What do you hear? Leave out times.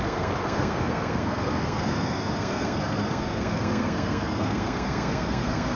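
Loud, steady construction-site machinery noise with a high whine above it, so loud that passing cars and trucks can't be heard over it.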